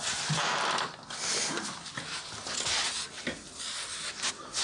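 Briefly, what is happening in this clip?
A puppy playing and scrambling on a wooden floor.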